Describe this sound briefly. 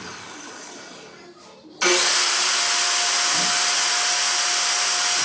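Handheld electric circular saw cutting through a plywood sheet.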